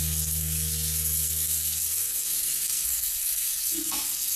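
Potatoes, tomatoes and green chillies frying in oil and masala in a wok, with a steady sizzle. A metal spoon stirs and scrapes through them near the end.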